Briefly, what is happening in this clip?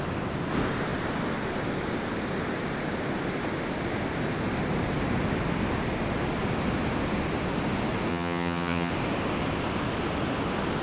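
Heavy surf from a large hurricane swell breaking and washing in, a continuous, steady rush of noise.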